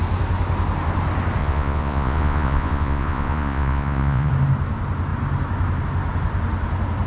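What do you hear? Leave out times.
Street traffic: cars passing along a town street, their tyre and engine noise swelling and fading over a steady low rumble.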